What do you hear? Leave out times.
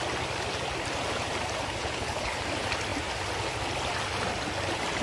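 Shallow rocky river rushing steadily over stones and small rapids.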